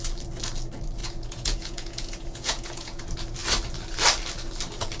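Foil wrapper of a trading card pack crinkling and tearing as it is opened by hand: a run of crackles, loudest twice at about four seconds in.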